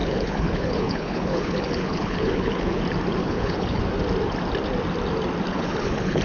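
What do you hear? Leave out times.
Steady trickle of running water.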